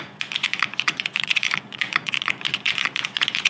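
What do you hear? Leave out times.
Continuous fast typing on a KBDFans Tofu60 2.0 mechanical keyboard with stock Gateron Baby Raccoon linear switches, a carbon fibre plate, XMI Thai keycaps and no foam.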